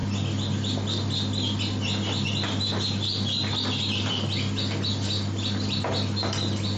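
Newly hatched chicken chicks peeping constantly in quick, high chirps over a steady low hum, with a few light clicks from a teaspoon stirring in a small container.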